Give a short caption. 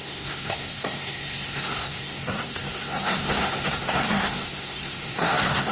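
Chopped onion and bell pepper sizzling in olive oil in a nonstick frying pan, a steady hiss.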